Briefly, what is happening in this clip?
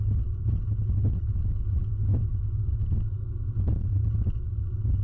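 Inside the cabin of a 2006 Toyota Corolla XRS: steady low engine and road rumble from its 1.8-litre four-cylinder at an even cruising speed, with no hard revving. Occasional short clunks sound over it.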